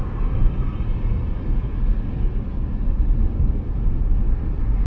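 Steady low rumble of a car cruising at highway speed on an expressway: tyre and road noise with no distinct events.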